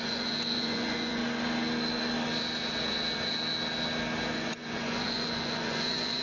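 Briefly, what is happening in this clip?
Spindle of a MotionMaster SB55X five-axis CNC router running with a steady whine over a constant machine noise.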